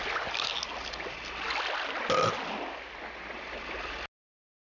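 Outdoor background noise with scattered faint ticks, one short loud sound a little over two seconds in, and the sound cutting off abruptly about four seconds in.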